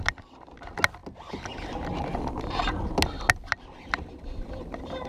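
Baitcasting reel being cranked on a retrieve, with several sharp clicks.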